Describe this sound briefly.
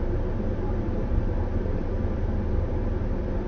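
Running sound recorded aboard a 313 series electric train moving along the line.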